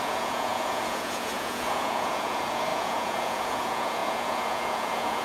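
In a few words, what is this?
hair dryer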